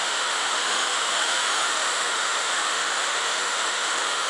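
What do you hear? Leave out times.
Heavy rain pouring steadily onto brick paving and grass, an even, dense hiss.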